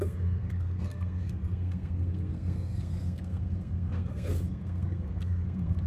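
A steady low rumble, with scattered light clicks and clinks of eating from dishes at a table.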